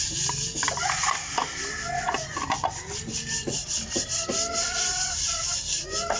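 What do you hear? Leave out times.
Plastic pressure-switch cover being handled and slid against the switch body of an electric water pump: scraping and rubbing with sharp clicks and knocks. Chickens cluck repeatedly in the background.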